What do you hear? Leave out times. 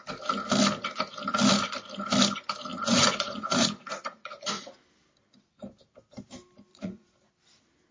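Brunsviga Nova 10 mechanical calculator being hand-cranked to multiply 25 by 25. There is a run of about five crank turns, its gears and ratchets clattering with a clunk on each turn.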